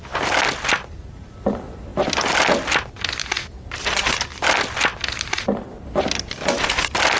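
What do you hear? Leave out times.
Pencil eraser rubbing on paper, with paper rustling.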